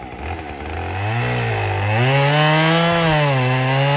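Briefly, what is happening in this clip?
Chainsaw cutting through a large log at full throttle, its pitch dipping and recovering as the chain bogs in the wood.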